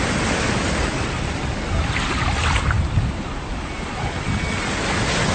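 Ocean surf washing onto a sandy beach as a steady rush, with wind buffeting the microphone.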